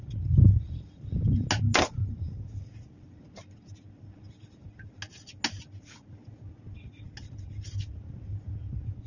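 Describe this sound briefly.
Long knife sawing and scraping through the crust of a sponge cake, with a few sharp clicks and some dull thumps in between.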